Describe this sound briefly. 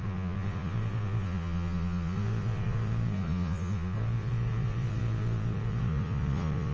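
Heavy equipment's engine running steadily, its pitch stepping up and down a little as the machine is worked, with a few sharp clanks.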